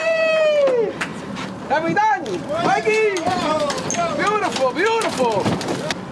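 Men shouting and whooping in excitement, high calls that rise and fall with no clear words, over scattered knocks on the boat deck. It is cheering as a yellowfin tuna is gaffed and brought aboard.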